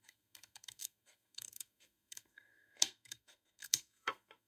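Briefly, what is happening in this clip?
Scissors snipping at a clear plastic card holder: a run of short, irregular clicks and crunches.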